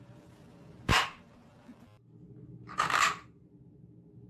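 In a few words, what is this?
toy gun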